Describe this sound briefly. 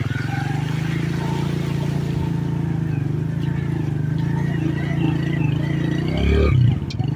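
Motorcycle engine running steadily as the bike rides a dirt track and fords a shallow stream.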